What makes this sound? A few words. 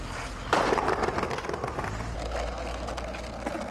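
skateboard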